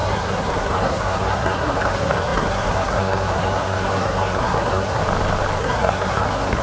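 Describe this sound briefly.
Steady hiss and crackle of an old optical film soundtrack, with a low hum underneath; no distinct sound stands out.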